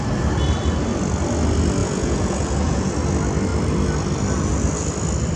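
A State Railway of Thailand GE diesel-electric locomotive's engine runs with a steady low rumble as the locomotive rolls slowly into the platform. A thin high whine grows louder near the end.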